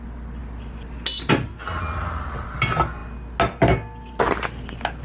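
Kitchen handling sounds: a few sharp knocks and clatters of things set down and moved about on a counter, with a brief rushing noise about one and a half seconds in, over a low steady hum.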